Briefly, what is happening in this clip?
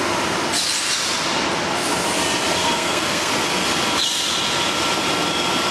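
Bakery cooling conveyor running: a steady mechanical hum and rumble from its belts and drives, with a few faint steady tones and occasional light knocks.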